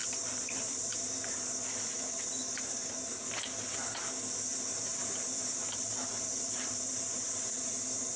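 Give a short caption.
Steady high-pitched insect drone with a low hum beneath it and a few faint clicks and chirps.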